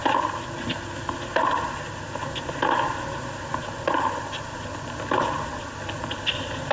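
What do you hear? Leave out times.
Tennis ball struck by rackets and bouncing on a hard court during a long baseline rally.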